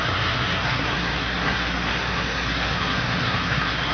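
Engine of a power-washing rig running at a steady speed: a constant low hum with no change in pitch or level.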